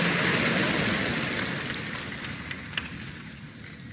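A large congregation clapping, the applause dying away over a few seconds to a few scattered claps.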